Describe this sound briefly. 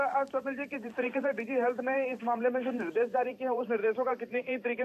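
Speech only: a man talking continuously over a phone line, the voice sounding narrow.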